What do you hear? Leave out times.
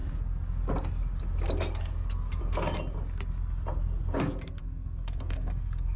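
Steady low drone of a semi-truck's engine, with scattered sharp clicks and knocks.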